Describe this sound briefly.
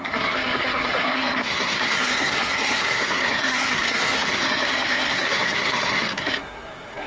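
Teleprinter terminal clattering: a short burst of fast key and print clicks.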